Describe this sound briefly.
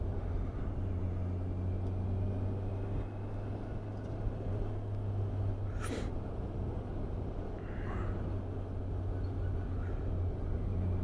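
Kawasaki Ninja 1000SX inline-four engine running at town speed, heard from the rider's helmet mic under a steady heavy low rumble of wind and road.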